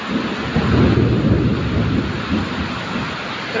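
Heavy rain pouring down onto a flooded street, with a low rumble of thunder that builds about a third of a second in and fades out by about three seconds.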